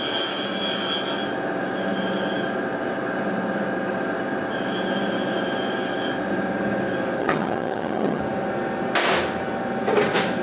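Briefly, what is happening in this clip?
Sunnen rod cap cutter's grinding stone being dressed with a diamond.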